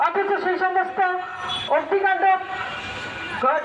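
Speech only: a woman speaking loudly into a handheld microphone in an impassioned address, with long drawn-out vowels.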